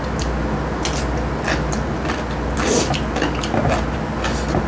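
Chopsticks tapping and scraping on a plate of stir-fried noodles, a scatter of light, sharp clicks, with a brief hiss about three seconds in.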